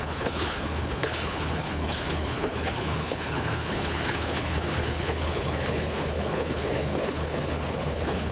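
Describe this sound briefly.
Passenger coaches of an express train rolling past close by: a loud, steady rumble of wheels on the rails with repeated clacks as the wheelsets cross the rail joints.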